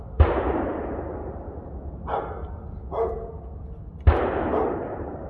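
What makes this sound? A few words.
gunshot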